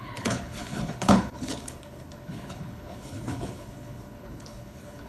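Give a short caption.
Cardboard box being handled and its top flap pulled open: scattered scrapes and knocks of cardboard.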